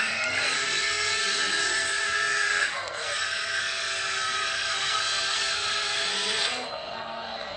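Small electric motors and gearboxes of a toy remote-control excavator whining as the boom and bucket move. Two long runs with a short break about two and a half seconds in, dropping to a fainter hum near the end.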